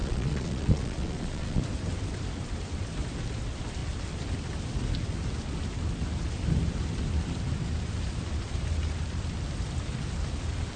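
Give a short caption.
Steady rainfall with thunder.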